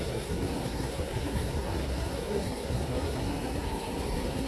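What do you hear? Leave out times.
Narrow-gauge train pulled by a two-truck Shay geared steam locomotive, running steadily along the track: an even, unbroken noise with no pauses.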